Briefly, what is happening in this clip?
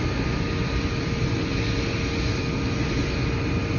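Steady droning hum with a faint steady tone, from a stopped electric train's auxiliary machinery (blowers and compressor) idling at the platform.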